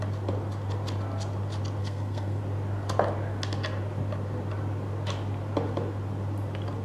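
Small clicks and scratches of a geophone cable plug being worked into the connector port of an Instantel Micromate monitor, with a few sharper clicks about three seconds in and again between five and five and a half seconds in.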